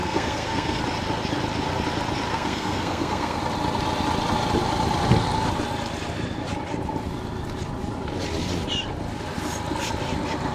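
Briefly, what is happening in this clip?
Honda 30 hp four-stroke outboard motor running steadily at low trolling speed.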